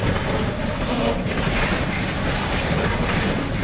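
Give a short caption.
Freight train rolling past, its wagon wheels clattering steadily over the rail joints, with a few brief high squeaks from the wheels.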